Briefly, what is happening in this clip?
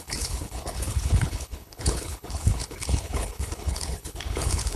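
Bicycle tyres crunching over a gravel path, with dense crackling clicks and an uneven low rumble throughout.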